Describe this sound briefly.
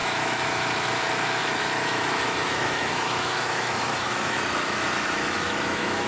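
An engine idling steadily at an even speed throughout.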